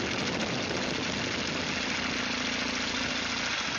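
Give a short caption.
Ural motorcycle's air-cooled boxer-twin engine running as the bike is ridden, heard from the handlebars with a steady rush of wind and road noise.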